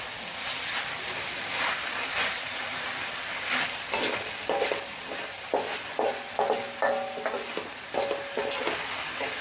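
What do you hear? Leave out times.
Chicken livers and water spinach sizzling in a metal wok as a metal spatula stirs them, scraping and knocking against the pan with short metallic rings.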